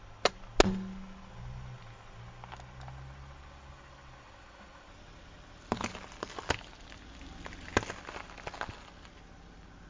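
Car tyre rolling over objects on asphalt: two sharp cracks about a second in over the car's low hum, then a run of cracks and crunches from about six seconds in as the tyre flattens three potatoes.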